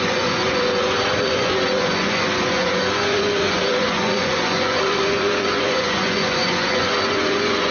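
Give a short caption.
Hoover Sprint Quick Vac upright vacuum cleaner running while pushed back and forth over carpet, its hum wavering with each stroke.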